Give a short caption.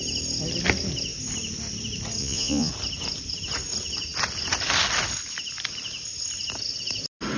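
Jungle insects.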